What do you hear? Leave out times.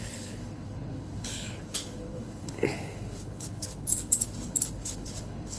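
Bristle brush sweeping dust off an Asus Zenbook UX303 laptop's cooling fan, with quick irregular clicks and ticks as the bristles flick the fan blades and plastic housing.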